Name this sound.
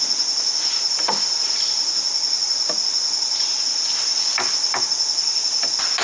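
hammer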